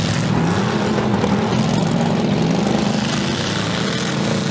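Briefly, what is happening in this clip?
Engines of several full-size demolition derby cars running together across the arena, their pitch wavering up and down as they rev.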